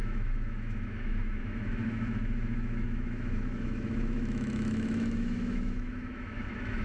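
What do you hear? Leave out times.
Audi RS4 exhaust with the precats and resonator deleted, heard right at the tailpipe while driving. The engine runs steadily.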